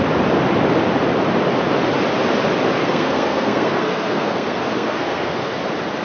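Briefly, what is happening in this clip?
Ocean surf breaking and washing up a sandy beach.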